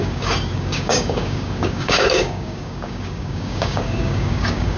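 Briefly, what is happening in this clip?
Metal hand tools and motorcycle parts clinking and clanking at irregular intervals against the steel deck of a work lift during rear-wheel work, over a steady low hum.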